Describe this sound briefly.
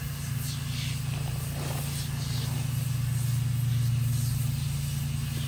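Short hisses of an aerosol foaming cleaner being sprayed onto an engine block, several times, over a steady low mechanical hum.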